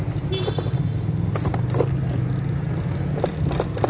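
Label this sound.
traffic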